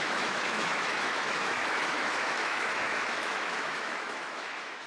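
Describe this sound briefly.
Audience applauding.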